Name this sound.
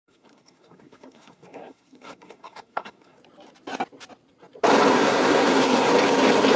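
drill press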